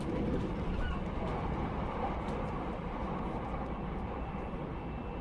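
Interior running noise of a JR Hokkaido 789 series 1000 subseries electric express train: a steady rumble of wheels on rail as it runs along the line. A faint steady high tone joins the rumble about three seconds in.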